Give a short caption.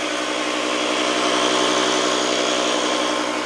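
Ryobi 18V One+ battery fogger running steadily: a loud, even motor whine with a rush of air as it turns liquid mosquito killer into fog.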